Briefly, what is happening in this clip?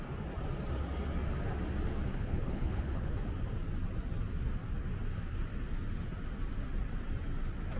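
City street traffic: a steady low rumble from passing cars and scooters, with scattered short high bird chirps.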